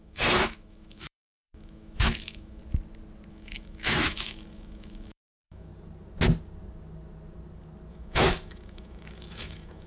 Sound effects > Objects / House appliances
sounds of watermelon meat being cut or stabbed with a knife. can work for as a bass or used for punching or kicking characters.
cut, stab, cutting, watermelon, kitchen, knife, food, slicing, slice